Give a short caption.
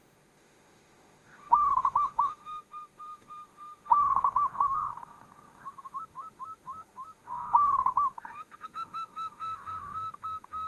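Zebra dove (perkutut) cooing.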